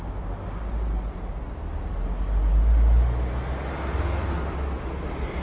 Berlin: Vermessungspunkt Friedelstraße / Maybachufer - Klangvermessung Kreuzkölln ::: 08.10.2010 ::: 10:39
Berlin, Germany, 8 October 2010, 10:39